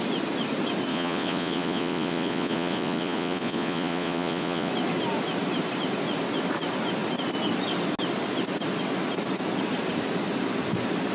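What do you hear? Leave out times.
Outdoor riverside ambience: a steady low rush under short, high bird chirps that come irregularly throughout, with a faint rapid trill now and then.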